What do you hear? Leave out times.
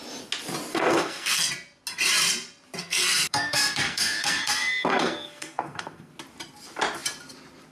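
Brass fork tines being cut off by hand, in a run of rasping back-and-forth strokes.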